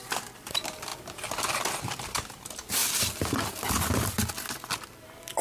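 Plastic blister packs of die-cast toy cars being handled and pulled off metal store peg hooks: irregular clicks, clacks and rustling, busiest around the middle, with a couple of sharper knocks near the end.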